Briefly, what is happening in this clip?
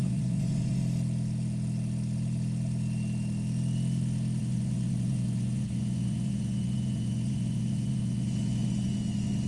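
Turbocharged Ford Focus ST's 2.0 EcoBoost four-cylinder with an MBRP exhaust, idling steadily with the car standing still, heard from inside the cabin.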